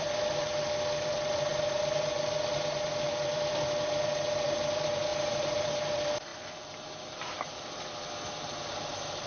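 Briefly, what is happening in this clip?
Myford ML7 lathe running steadily, spinning a diamond cup lapping wheel against a carbide-tipped lathe tool.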